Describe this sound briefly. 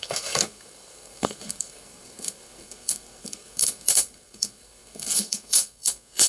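Irregular clicks and taps from hands handling crocodile clips and thick copper-ended cables on a tabletop.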